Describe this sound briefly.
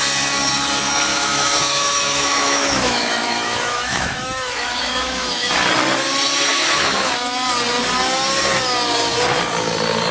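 Align T-Rex 700 radio-controlled helicopter, its nitro glow engine and rotor blades running hard in aerobatic flight. A steady engine whine holds its pitch for most of the time.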